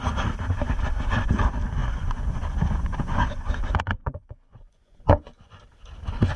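Wind rumbling and buffeting on the action camera's microphone. It drops away briefly about three and a half seconds in, and there is a single sharp knock about five seconds in.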